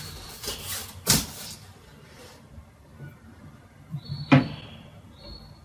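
Handling noises on a wooden tabletop: a styrofoam packing block is rustled and set down with a knock about a second in, then a plastic statue on its stand is set down with a sharper knock about four seconds in.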